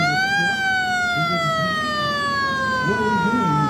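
Motor-driven siren of a WWII half-track winding up fast to a high wail, then slowly winding down in one long falling tone. Crowd voices murmur faintly underneath.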